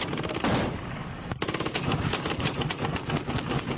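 Bursts of automatic machine-gun fire, many rounds a second, with a short break about one and a half seconds in.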